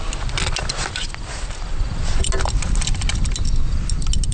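Wind buffeting the microphone as a low rumble, which grows louder about two seconds in. Over it come irregular crunching footsteps on dry, crusty ground and light clicking and rattling of carried archery gear.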